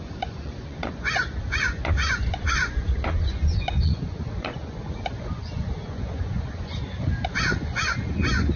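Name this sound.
crow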